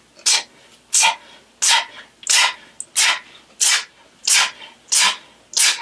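Beatboxing 't' sounds made with the mouth: a crisp, breathy 't' with no vowel, repeated about ten times at an even pace of about three every two seconds.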